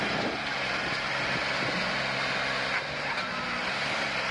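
John Deere tractor's diesel engine running steadily under heavy load as it hauls a loaded trailer through deep mud.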